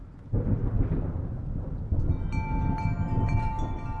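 Thunder rumbling low and rolling, starting about half a second in. About halfway through, wind chimes begin ringing over it with several overlapping tones.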